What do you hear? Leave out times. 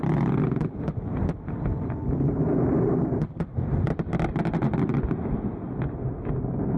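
Fireworks display.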